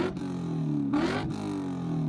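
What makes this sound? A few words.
car exhaust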